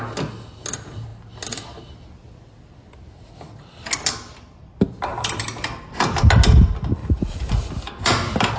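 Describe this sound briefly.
Socket ratchet clicking in short strokes as a 12 mm nut is tightened onto a bolt, with a box wrench clinking on the bolt head.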